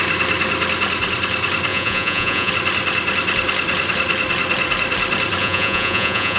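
The Mercedes-Benz C-Class's 3-litre V6 engine idling steadily, heard from beneath the car, with a steady high-pitched whine over it. The engine is kept running while the automatic transmission's fluid level is set.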